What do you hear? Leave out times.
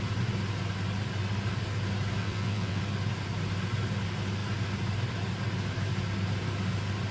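Steady low machine hum.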